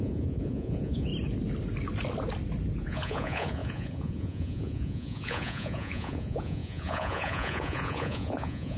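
Steady low rumble of wind on the microphone, with scattered short clicks and rustles from about one and a half seconds in, growing denser near the end.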